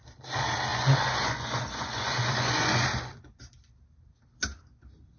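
HO-scale model diesel locomotive whirring loudly on the track for about three seconds, its motor and gears running with wheels on the rails. A single sharp click follows about four and a half seconds in.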